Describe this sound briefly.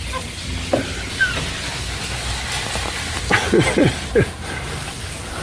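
Animal calls.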